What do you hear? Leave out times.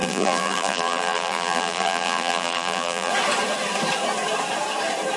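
A vase being rubbed and polished by hand, heard from a television's speaker.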